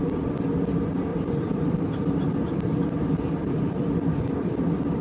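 Steady cabin noise of an Airbus A320-200 in flight at altitude, heard inside the cabin: an even engine and airflow drone with a low hum.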